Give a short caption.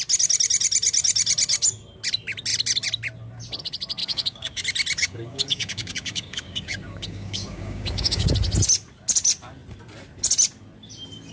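Sogon (sogok ontong) birdsong.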